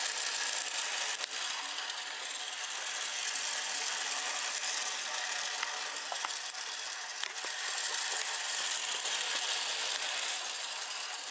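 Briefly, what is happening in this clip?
Battery-powered toy circus train running on its plastic track: a steady, high-pitched mechanical rattle and whir from its motor and gears.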